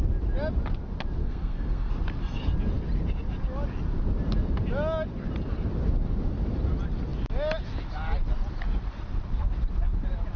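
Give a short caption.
Wind buffeting the microphone, a steady low rumble.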